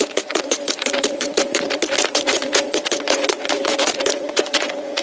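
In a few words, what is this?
snow chopping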